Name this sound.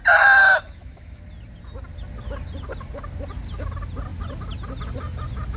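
rooster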